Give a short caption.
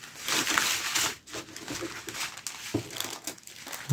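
Clear plastic packaging crinkling as it is handled, in irregular bursts.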